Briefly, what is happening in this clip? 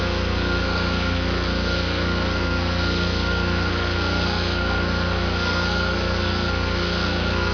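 Engine-driven pressure washer running steadily while the wand sprays water onto concrete paving, a hiss of spray over the engine's steady note.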